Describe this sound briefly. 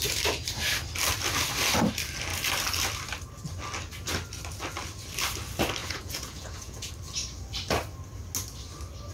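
Several dogs moving about on a tiled floor, their claws clicking and scuffing in short, irregular taps.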